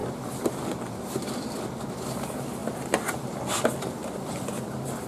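Light rustles and a few scattered knocks from a golf cart's rubber floor mat being pressed and settled into place by hand, over a steady low hum.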